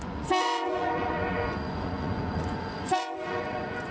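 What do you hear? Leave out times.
EMD diesel locomotives led by a GP35 rumbling past at low speed, with a faint high whine slowly falling in pitch. After a cut, the locomotive horn sounds four blasts, the third one short, in the long-long-short-long pattern of a grade-crossing signal.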